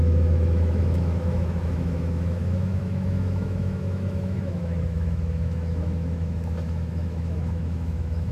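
Komatsu PC210 excavator's diesel engine running steadily, heard from a distance as a low, even hum.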